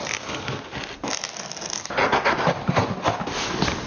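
Knife slicing through the packing tape and cardboard along a box seam, then cardboard scraping, crackling and knocking as the box lid is worked open.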